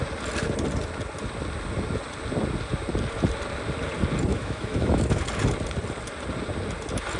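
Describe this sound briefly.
Scooter riding along, with wind buffeting the microphone and rattling and knocking over the road surface.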